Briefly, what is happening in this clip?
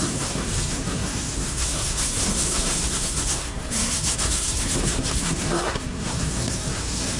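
Soft back-scratching sounds for ASMR: continuous scratching and rubbing strokes.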